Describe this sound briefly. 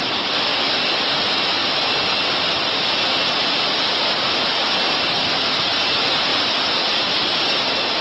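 Steady, even machine din from a chocolate conveying and flow-wrap packaging line running, a hiss-like noise with no distinct strokes or rhythm.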